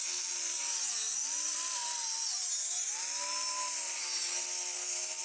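Compact handheld circular saw running and cutting through deck boards along a curved line. Its motor pitch wavers up and down as the load on the blade changes.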